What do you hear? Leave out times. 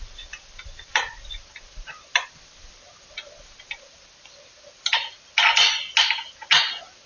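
Light metallic clicking and ticking from hand tools and small bolts, nuts and washers as an e-bike's rear hub motor is fitted back into the frame.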